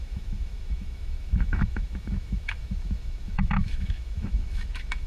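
Leather shoe stepping and scuffing on the boards of a wooden deck, with handheld-camera handling rumble. A cluster of louder knocks comes a little past the middle.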